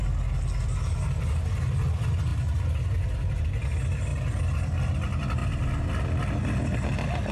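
Car engines idling, a steady low rumble, as cars roll slowly by.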